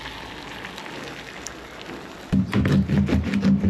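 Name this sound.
frying egg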